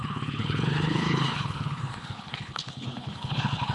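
Small motorcycle engine running as the bike is ridden past with two aboard, its level and pitch rising to about a second in, then easing off.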